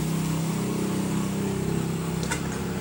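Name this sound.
engine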